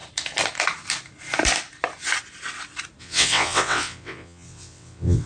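Paper stickers and a kraft-paper sticker packet being handled: irregular rustling, crinkling and light taps of paper for about four seconds, then it stops.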